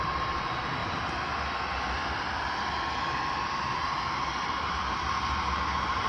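HO-scale model train running along the track: a steady mechanical whir from the locomotive's motor, gears and wheels on the rails, with a constant high whine.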